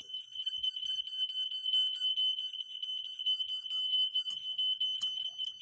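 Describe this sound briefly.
Smoke alarm sounding a loud, steady, shrill high-pitched tone, set off by smoke from paper burning in the sink.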